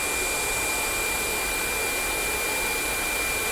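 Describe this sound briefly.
80mm electric ducted fan with an inrunner motor running.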